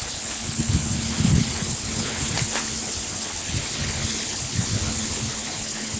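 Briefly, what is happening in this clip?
Steady, unbroken high-pitched drone of an insect chorus, with irregular low wind rumbles on the microphone.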